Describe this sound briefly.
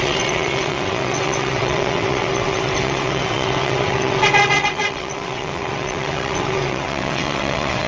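Hino AK8 bus's diesel engine running under way, heard from the cab.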